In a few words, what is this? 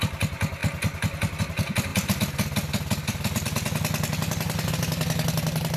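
mini bike engine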